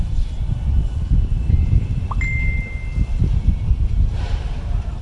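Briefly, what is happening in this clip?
Wind rumbling and buffeting on the microphone outdoors.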